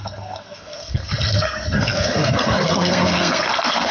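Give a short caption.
A long ladle stirring and scooping thick chicken curry in a large steel pot, the gravy sloshing and pouring off the ladle.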